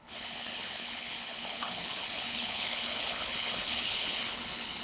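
Kitchen tap running, water pouring into a pot: a steady rushing hiss that starts suddenly and eases slightly about four seconds in.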